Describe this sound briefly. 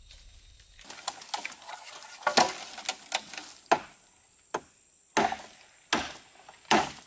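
Machete chopping wooden branches.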